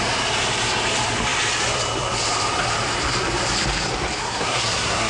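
Shop vacuum running steadily, its hose sucking up debris from the floor of a bilge battery compartment.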